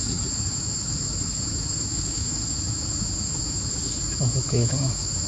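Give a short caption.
Steady, high-pitched insect chorus droning without a break.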